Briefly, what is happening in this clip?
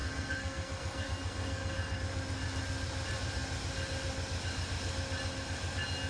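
Freight cars rolling past with a steady rumble.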